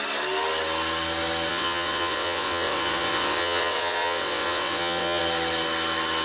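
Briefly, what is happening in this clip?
Electric drill motor driving a homemade wood lathe, running steadily with a whine as it spins a wooden spindle.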